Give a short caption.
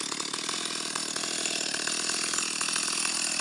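Stihl 028 AV Super two-stroke chainsaw engine idling steadily.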